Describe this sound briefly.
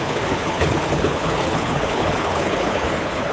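HO scale model train running on track.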